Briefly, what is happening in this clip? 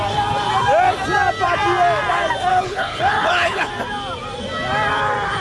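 A street crowd shouting and calling out over one another, many excited voices at once, with a car's running noise underneath.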